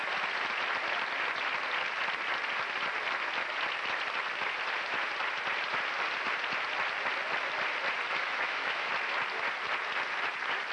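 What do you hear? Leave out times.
Theatre audience applauding steadily, a dense continuous clapping.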